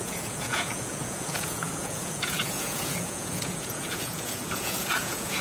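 Scattered light crackles and rustles of dry leaf litter under macaques moving and handling fruit, a few short ones spread through, the sharpest about four and a half seconds in, over a steady high hiss.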